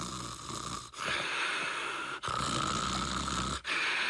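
A sleeping boy snoring into a phone held to his ear: four long snoring breaths in a row, each a little over a second, with short breaks between them.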